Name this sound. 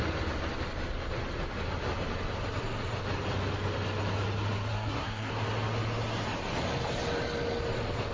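truck engine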